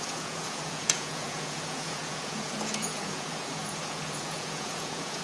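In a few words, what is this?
spoon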